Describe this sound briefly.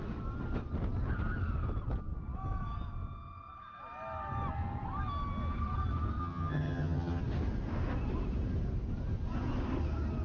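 Roller coaster train rushing up and down a vertical spike, with wind blasting the microphone and riders yelling and screaming.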